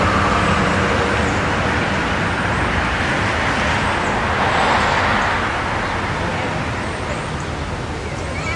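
A road vehicle passing by: its tyre and engine noise swells to a peak about halfway through and then fades away. A few short bird chirps come near the end.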